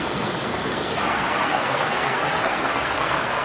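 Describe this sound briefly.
Steady rush of running water from a mountain stream.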